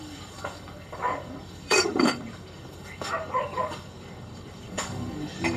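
A dog barking: two loud, sharp barks in quick succession about two seconds in, with a few fainter short sounds around them.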